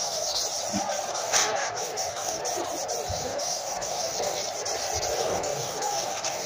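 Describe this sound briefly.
A hand rubbing along the flat of a polished steel katana blade, over a steady high background hiss.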